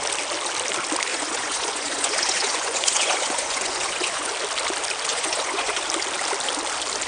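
Shallow mountain stream running over rocks in a steady rushing riffle, with a few light splashes about two and a half seconds in as a trout is handled in the water.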